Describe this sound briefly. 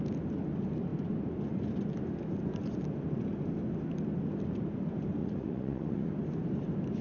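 Steady cabin noise of a Boeing 787-9 airliner in flight: an even, deep rush of air and engine noise. A few faint clicks and rustles come from an amenity kit pouch and its contents being handled.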